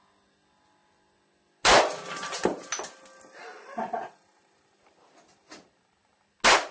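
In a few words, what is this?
electrical explosion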